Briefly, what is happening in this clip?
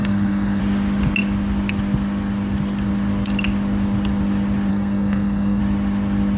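A few light, sharp taps and clicks as a kitten bats at a dangling plastic bottle-cap toy, over a steady low hum.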